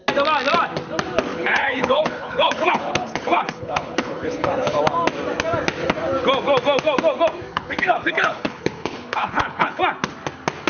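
Boxing gloves striking a trainer's focus mitts in a rapid, irregular string of smacks, with a man's voice over them.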